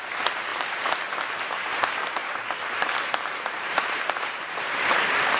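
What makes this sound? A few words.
applause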